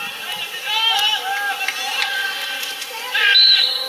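Spectators shouting, with a run of short, high-pitched calls that grow louder, the loudest a little past three seconds in.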